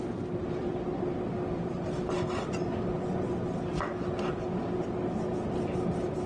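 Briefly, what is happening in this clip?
Chef's knife slicing cherry tomatoes on a wooden cutting board, with a few sharp knocks of the blade on the board.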